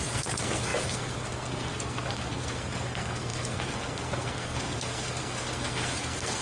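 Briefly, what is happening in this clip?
Ice shedding from ice-coated trees in a thaw: a continuous patter of ice fragments falling through the branches and landing, like rain, with a few louder sharp clinks of bigger pieces scattered through it.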